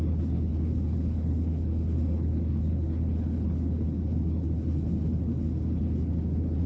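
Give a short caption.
Cabin noise of a Boeing 737-800 in the climb, heard from a seat beside the wing: its CFM56-7B turbofans and the rushing airflow make a steady low drone under an even rush of air, with no change throughout.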